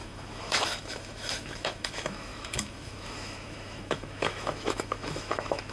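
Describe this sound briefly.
Handling of a plastic water bottle and filter straw as the filter is screwed onto the bottle's neck.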